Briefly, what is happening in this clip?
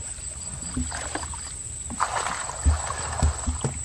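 Shallow muddy water sloshing and splashing.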